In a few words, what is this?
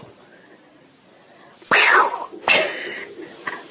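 sneeze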